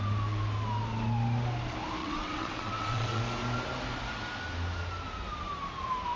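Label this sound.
siren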